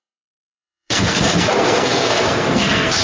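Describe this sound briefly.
Thermoforming and stacking machinery running, a dense clatter with irregular sharp knocks as formed plastic lids are stacked and conveyed.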